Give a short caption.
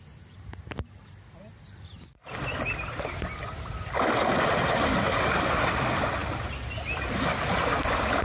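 Muddy pond water splashing and sloshing around a bathing elephant as it sits down in the water and moves about.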